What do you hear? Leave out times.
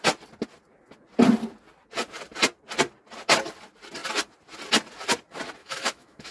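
Snow shovel blade scraping and scooping over packed snow in many short, irregular strokes, with a couple of brief lulls.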